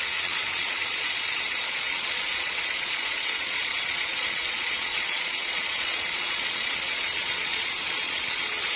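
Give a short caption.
Band sawmill cutting lengthwise through a large acacia log, a steady high hiss of the blade in the wood over the running machine.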